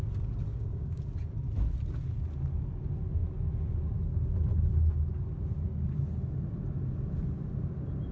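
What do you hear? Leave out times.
Steady low rumble of a vehicle on the move, with no speech over it.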